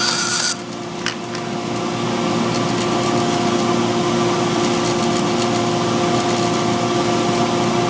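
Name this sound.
bandsaw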